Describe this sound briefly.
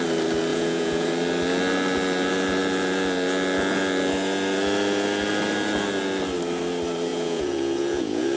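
Side-by-side UTV engine running as it drives along a trail.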